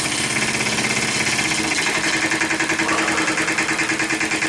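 Microcosm M1 double-acting model marine steam engine running slowly on low boiler pressure: a fast, even beat of steam exhaust puffs and mechanical clatter, about six a second, becoming more distinct about two seconds in.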